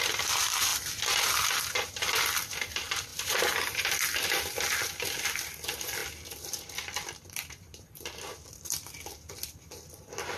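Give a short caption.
A dry, crunchy soap flower crushed between the fingers: a few sharp crunches.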